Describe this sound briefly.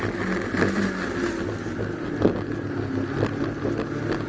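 Honda K20A VTEC four-cylinder engine in a Toyota MR-S, heard from inside the cabin, revving hard.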